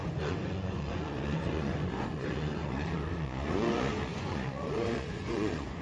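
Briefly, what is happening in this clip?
Several motocross bikes racing, their engines revving up and falling back again and again, the overlapping rising and falling engine notes blending into one continuous din.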